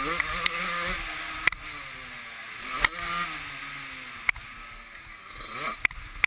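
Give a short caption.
Motocross dirt bike engine heard on board, revving up and dropping back again and again as it runs around the track.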